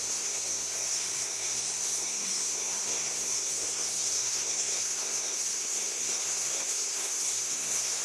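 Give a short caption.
Steady, loud, high-pitched hiss that holds an even level throughout, with no clear source shown.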